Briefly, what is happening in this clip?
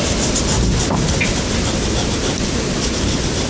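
Pencil lead scratching faintly on a sheet of paper in short drawing strokes.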